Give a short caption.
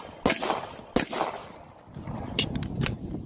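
Sig Sauer P226 Legion RXP single-action-only pistol being fired.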